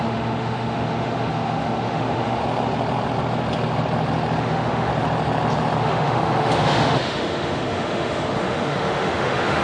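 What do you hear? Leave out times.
A vehicle engine running steadily at an even pitch.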